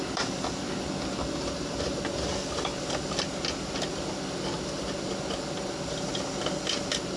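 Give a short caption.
A small screwdriver backs screws out of an external hard drive's metal enclosure, making faint scattered clicks and ticks.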